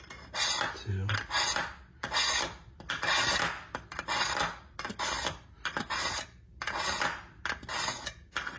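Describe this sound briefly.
A steel kitchen-knife blade drawn again and again through the coarse carbide slot of a KitchenIQ Edge Grip two-stage manual sharpener.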